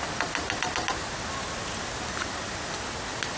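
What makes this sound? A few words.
camp gear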